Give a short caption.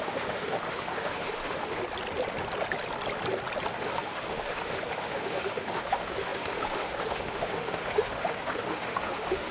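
Steady flowing, trickling water with an even, thin hiss and no deep rumble.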